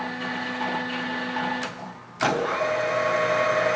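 Leblond Makino servo-shift engine lathe running with a steady gear whine. About two seconds in there is a click and a brief dip, then a second click, and it comes back louder with a different whine: the spindle speed being changed.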